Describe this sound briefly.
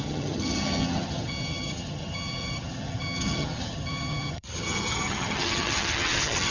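Caterpillar 938G wheel loader's diesel engine running as the machine works.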